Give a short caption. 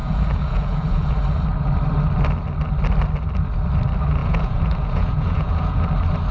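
Wind buffeting a bike-mounted camera's microphone on a fast road-bike descent: a steady, loud low rumble of rushing air and road noise.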